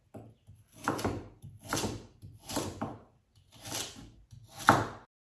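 Kitchen knife slicing through carrot onto a wooden cutting board: a slow series of cuts, about one a second, the last the loudest. The sound cuts off suddenly near the end.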